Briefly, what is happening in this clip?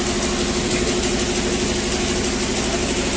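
An engine running steadily at idle, an even low hum that does not change.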